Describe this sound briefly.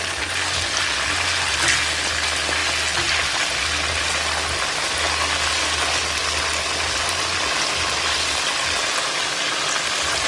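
Chicken pieces frying in hot oil in a pot.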